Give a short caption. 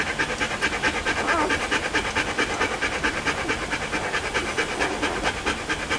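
Nursing mother dog panting quickly and rhythmically as her newborn puppies suckle.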